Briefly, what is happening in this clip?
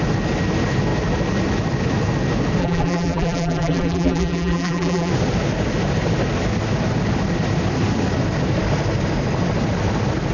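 Steady drone of a low-flying survey aircraft's engine heard from inside the cabin, with a faint steady high whine running through it.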